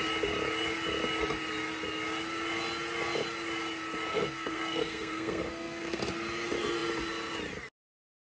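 Electric mixer running at a steady speed, beating butter in a bowl, with occasional light knocks of the beaters against the bowl. It starts abruptly and cuts off sharply near the end.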